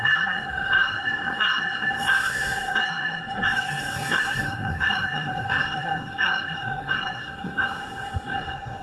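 NJ Transit bi-level commuter train pulling into a station: its bell rings steadily at about three strokes every two seconds over the low rumble of the passing cars. Two short hisses come about two and three and a half seconds in.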